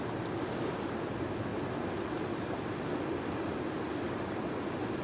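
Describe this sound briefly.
River water rushing steadily over rocks in shallow rapids.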